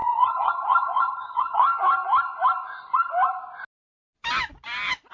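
Plains zebra barking: a rapid series of rising, yelping calls, about three a second. After a short break come three harsher, breathier calls.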